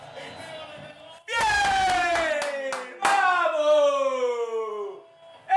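A man's voice letting out long, drawn-out wordless cries, each sliding down in pitch: the first about one and a half seconds in, a second right after it, and a third starting near the end.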